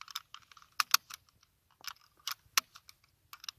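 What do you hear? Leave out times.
An irregular series of more than twenty sharp mechanical clicks, some in quick pairs or clusters.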